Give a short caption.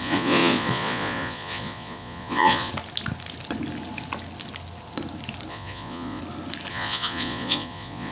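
Chopsticks stirring and lifting instant noodles out of thick tteokbokki sauce, with soft wet squelching and dripping.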